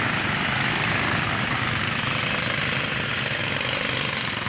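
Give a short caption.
Engines of several small race cars running at speed on a dirt oval.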